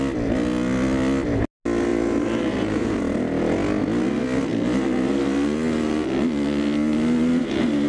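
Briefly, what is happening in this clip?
Dirt bike engine at speed, rising and falling in pitch again and again as it is revved and shifted through the gears, with wind rushing over the microphone.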